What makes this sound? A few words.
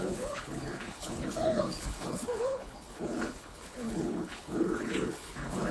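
puppy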